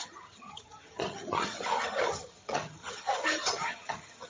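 Wooden spoon knocking and scraping against a metal cooking pot while stirring: a sharp knock about a second in, then irregular clatters.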